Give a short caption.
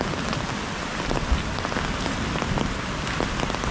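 Steady rain falling, with many separate drops ticking sharply close by over a constant hiss.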